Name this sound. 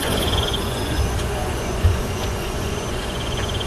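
insect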